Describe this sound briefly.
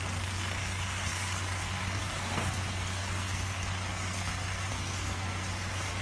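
Crawler rock drill rig running while it drills into rock: a loud, even engine drone under a constant hiss of noise.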